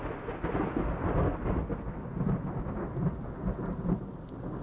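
Rolling thunder over heavy rain: a deep rumble that swells in the first second or so and keeps going, with the steady hiss of rain.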